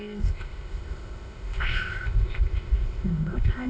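Choppy water sloshing around a kayak hull under a steady low rumble of wind on the microphone, with a short burst of noise about halfway through.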